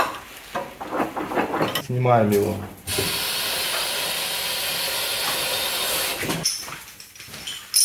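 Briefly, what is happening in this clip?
Sparse, faint clicks and knocks from a large lathe's chuck being worked with a long chuck key.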